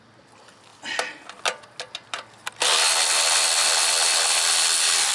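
Cordless ratchet backing out a 10 mm valve-cover bolt: a few sharp clicks as the socket is fitted, then a steady motor whir with a high whine for about two and a half seconds, stopping near the end.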